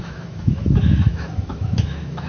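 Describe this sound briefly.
A man whispering and laughing under his breath, soft and breathy with no full voice, over a faint steady low hum.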